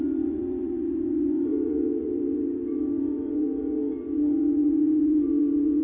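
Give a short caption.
Crystal singing bowls sounding several overlapping sustained tones that waver gently as they beat against one another.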